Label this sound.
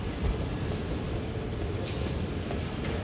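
subway station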